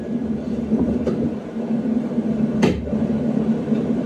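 Steady low running hum of a car heard from inside its cabin, with a sharp knock about three seconds in.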